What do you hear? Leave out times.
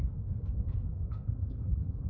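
A Jindo-mix dog chewing pieces of a horse-meat treat, small scattered clicks and smacks of its jaws, over a steady low hum.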